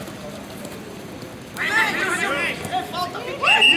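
Footballers shouting to each other across an open pitch during a practice match, the calls starting about two seconds in and loudest near the end. A single sharp knock at the very start, a ball being kicked.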